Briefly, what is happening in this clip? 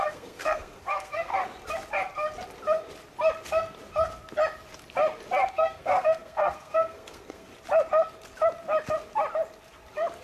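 Beagle hounds baying on a rabbit's trail.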